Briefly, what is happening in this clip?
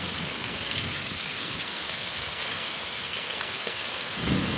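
Thunderstorm: heavy rain falling steadily on pavement, with low rolls of thunder.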